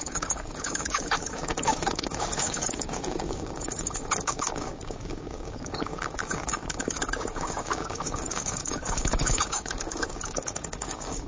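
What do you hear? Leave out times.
Bats chittering and squeaking in rapid, high-pitched bursts that swell and fade.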